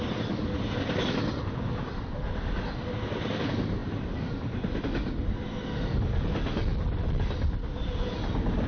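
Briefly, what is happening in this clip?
Freight train cars rolling past close by, their steel wheels clicking on the rails in a steady, repeating rhythm over a continuous rumble.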